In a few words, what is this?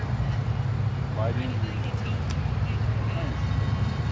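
diesel locomotive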